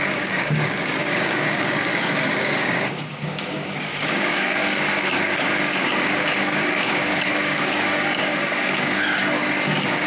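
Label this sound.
fireworks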